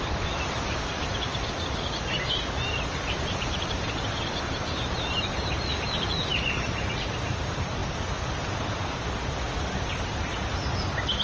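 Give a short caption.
Birds singing in short, scattered chirps and trills over a steady rustle of leaves in the wind.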